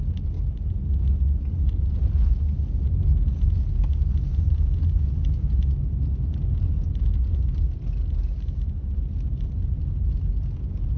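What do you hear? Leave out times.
Steady low rumble of a car driving on a snow-packed road, engine and tyre noise heard from inside the cabin.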